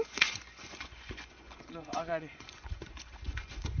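Footsteps crunching and clicking along a garden path as people walk, broken by two short voice calls: one at the very start and one about two seconds in. A low rumble comes in near the end.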